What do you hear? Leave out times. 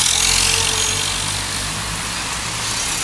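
A car driving past close by.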